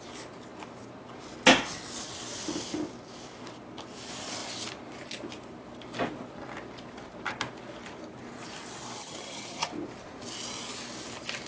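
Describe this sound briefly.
Painter's masking tape being peeled off the edges of watercolour paper in several short rasping pulls, with a few sharp knocks on the table in between.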